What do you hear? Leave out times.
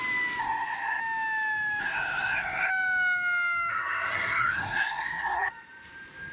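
Fire engine sirens.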